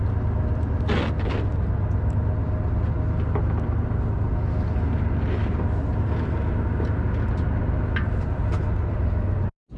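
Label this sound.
boat engine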